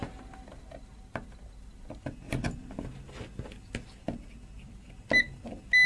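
Test leads handled with light clicks and rustles, then a Facom 711 multimeter's continuity buzzer gives a short beep and, about a second later, a steady high beep as the probe tips are held together. The unbroken tone shows that the repaired test lead now conducts without cutting out.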